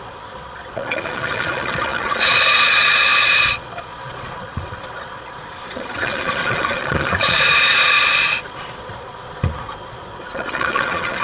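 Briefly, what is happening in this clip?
Scuba diver breathing through a regulator underwater.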